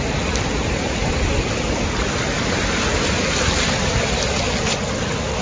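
Gulf surf washing in over shallow sand: a steady rush of water, with wind rumbling on the microphone.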